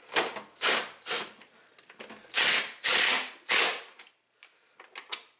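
20-volt cordless drill driving a screw into a window air conditioner's plastic side panel, run in about seven short bursts of the trigger, with a few light clicks near the end.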